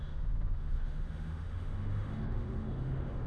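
Car engine and road rumble heard inside the cabin, a steady low drone.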